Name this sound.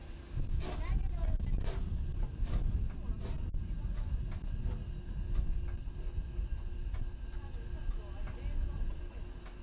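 steam locomotive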